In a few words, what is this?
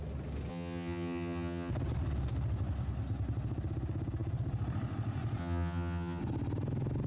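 engine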